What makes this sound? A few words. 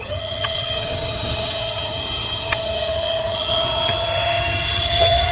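ducted fan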